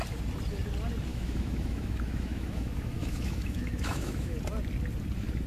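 A low steady rumble with a few brief splashes and knocks, near the start and again about three and a half seconds in, as hands work in shallow pond water beside a wooden boat.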